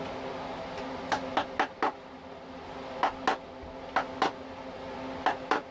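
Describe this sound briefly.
Sharp knocks of a mallet striking a carving tool into a wooden carving: one knock early.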